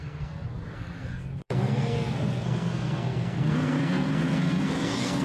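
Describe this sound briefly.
Several racing cars' engines running hard on the circuit, their pitch rising and falling as they rev and change gear.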